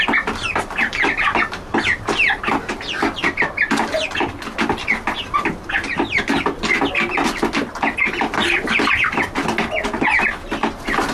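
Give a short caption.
A flock of young chickens and hens clucking and calling, with many short calls overlapping continuously.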